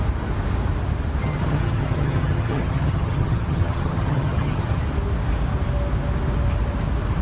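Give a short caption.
Steady high-pitched insect trilling over a low city traffic rumble.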